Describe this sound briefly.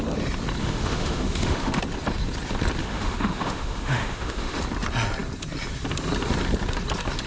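Mountain bike descending a rough dirt trail at speed: steady wind rush on the microphone with tyre noise and frequent knocks and rattles from the bike over roots and rocks.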